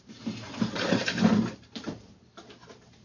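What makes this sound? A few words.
handling noise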